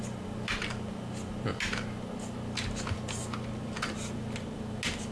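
A handful of short, sharp clicks at irregular intervals from computer input devices, over a steady low hum.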